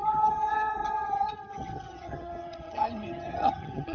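A tabby cat gives one long, drawn-out yowl, loud for the first second and a half, then sliding a little lower in pitch and holding on. It is a territorial warning aimed at another cat coming near its spot.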